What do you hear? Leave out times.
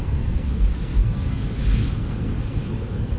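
Wind buffeting the camera microphone, a steady low rumble.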